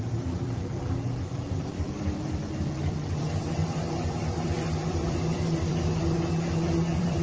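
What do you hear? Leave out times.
FJ-B1900 paper rewinding machine running.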